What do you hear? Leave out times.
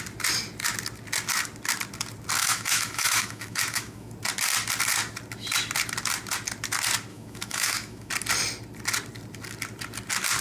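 Rapid clicking and clacking of a 3x3 Rubik's-style puzzle cube being turned fast in a speed-solve. The clicks come in quick flurries with short pauses between them.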